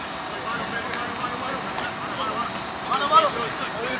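Rugby players' voices calling out across an open training field, faint and overlapping, with a louder call about three seconds in. A single sharp smack at the very start.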